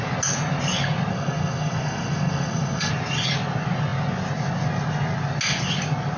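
Kitchen knife slicing through a baked fekkas log on a granite countertop: three sharp clicks as the blade meets the stone, about every two and a half seconds, each followed by a short scrape of the knife. A steady low hum runs underneath.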